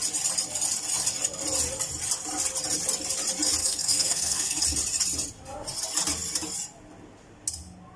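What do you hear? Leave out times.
A wire balloon whisk rapidly scraping and clinking against the inside of a stainless steel saucepan, stirring sugar into heating water.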